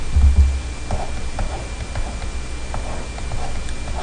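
Pen or stylus scratching in short strokes, about two a second, while a pentagon is drawn; a low thump about half a second in, over a faint steady electrical hum.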